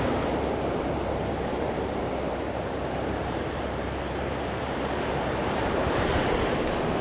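Waves breaking and washing through shallow beach surf, a steady rush of water, with wind rumbling on the microphone.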